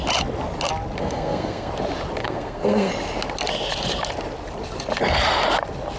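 Water lapping and splashing against the hull of a small round plastic boat, with wind on the microphone and scattered clicks and knocks. A short falling-pitched sound about two and a half seconds in is the loudest moment.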